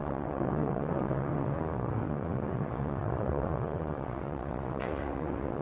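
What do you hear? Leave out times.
Two rear-mounted Pratt & Whitney JT8D turbofans of a Delta MD-88 jetliner at takeoff thrust during liftoff and climb-out: a loud roar that wavers and slowly fades as the plane climbs away.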